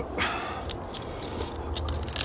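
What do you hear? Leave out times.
Ice climbing hardware on a lead climb.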